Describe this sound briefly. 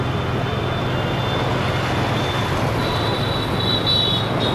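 Steady road and traffic noise heard from a moving vehicle, with a constant low engine hum.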